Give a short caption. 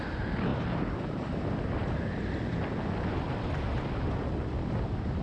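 Go-kart engine running at racing speed through a series of corners, heard from onboard the kart, with wind buffeting the microphone.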